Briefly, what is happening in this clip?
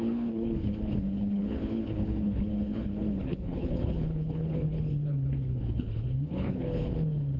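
Rally car engine heard from inside the cabin, its pitch climbing through the gears and dropping sharply on lifts and downshifts, over and over through the bends.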